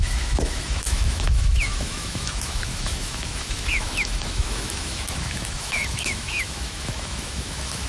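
Short bird chirps, each a quick downward slide, coming singly and in pairs, over a quiet outdoor background. A few low thumps and light clicks come in the first two seconds.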